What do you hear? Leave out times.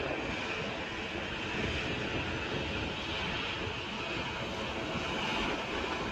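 Jet engines of an Airbus A320-family airliner running as it rolls along the runway: a loud, steady rush of noise with a hissing edge.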